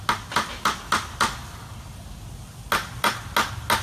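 Hammer blows driving nails into a wooden gate frame: a run of about six sharp strikes at roughly three a second, a pause, then four more at the same pace.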